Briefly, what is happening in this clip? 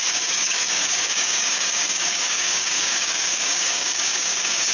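Cubed chicken frying in hot oil in a skillet, a steady sizzle.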